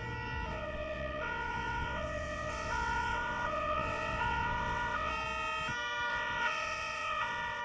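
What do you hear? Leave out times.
German two-tone emergency sirens (Martinshorn) alternating high and low, several sounding at once and out of step with each other.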